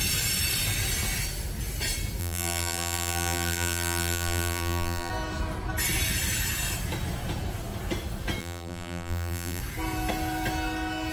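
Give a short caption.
Freight cars rolling past with a steady low wheel rumble and thin high wheel squeal.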